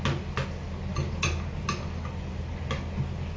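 A spoon stirring a thick sauce in a bowl, clinking against the bowl's sides in irregular light ticks, about two or three a second.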